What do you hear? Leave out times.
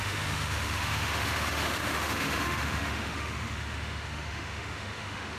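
Engines of vintage farm tractors running as they drive past one after another.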